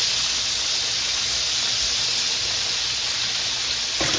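Pork spare ribs frying in hot grease in a skillet, a steady sizzle, with one short knock near the end.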